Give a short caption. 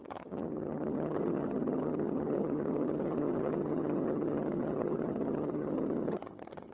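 A herd of horses stampeding at a gallop on a film soundtrack: a dense rumble of many hooves. Three loud stretches start and stop abruptly, and between them come quieter passages of clattering hoofbeats.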